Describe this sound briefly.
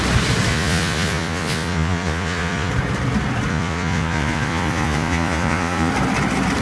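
Nissan 40 hp three-cylinder, oil-injected two-stroke outboard running steadily.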